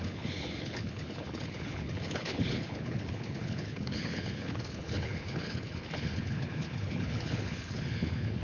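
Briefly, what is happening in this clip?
Bicycle riding over a rough dirt road: steady tyre and rattle noise, with a few louder knocks over bumps.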